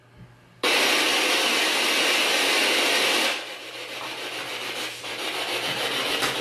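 Spirit box static: a radio-sweeping ghost box hissing. The static cuts in suddenly about half a second in, runs loud for a couple of seconds, then drops to a quieter, fluttering hiss.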